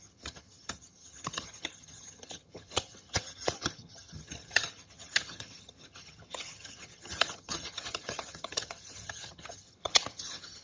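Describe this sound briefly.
A sheet of origami paper being handled, folded and creased by hand: faint, irregular rustling and crinkling with many short, sharp crackles.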